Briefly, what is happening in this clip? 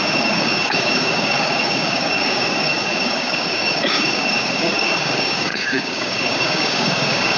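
Steady outdoor background.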